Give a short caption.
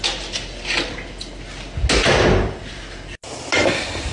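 Cookware handling: a stainless pot, its glass lid and a wooden spoon knocking and scraping.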